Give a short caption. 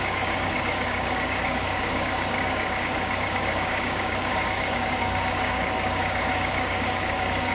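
Sawmill machinery running steadily, with a constant high-pitched tone over a mechanical drone.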